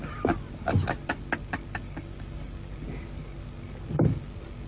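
A quick run of about eight sharp clicks and knocks, then a single heavier knock about four seconds in.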